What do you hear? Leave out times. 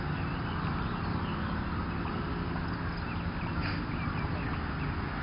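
A steady low mechanical hum, like a distant engine, with small birds chirping here and there over it.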